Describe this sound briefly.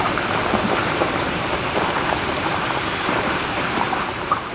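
Land Rover Defender pickup pulling away down a muddy track: a steady rushing noise of the vehicle and its tyres that slowly fades as it draws off, with a few faint clicks.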